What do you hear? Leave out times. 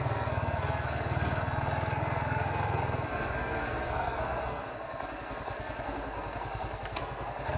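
Small motorcycle engine running while riding, with wind and road noise.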